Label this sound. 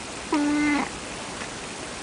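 cat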